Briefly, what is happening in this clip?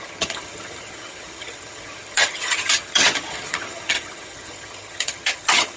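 Metal ladle knocking and scraping against a pan and a plate as pieces of boiled pork belly are lifted out of the water: scattered sharp clinks, some in quick pairs, over a low steady background.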